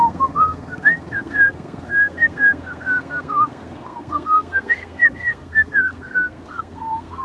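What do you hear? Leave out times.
A person whistling a tune.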